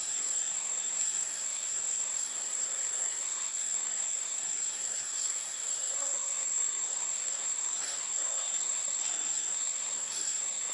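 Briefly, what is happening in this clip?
Steady, high-pitched insect drone, one unbroken whine over a faint hiss.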